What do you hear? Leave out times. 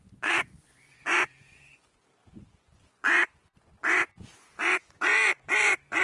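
Mallard duck call blown in short, loud quacks: a few spaced single quacks.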